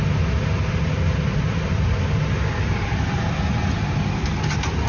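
Steady low hum and hiss of an Airbus A320 cockpit powered on the ground by external ground power, with its avionics and displays running. A few sharp clicks near the end.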